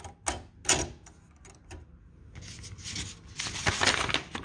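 Vintage mechanical check writer being worked by hand: several sharp separate clicks as its amount levers are slid into place, then a denser run of mechanical clicking and rattling in the second half.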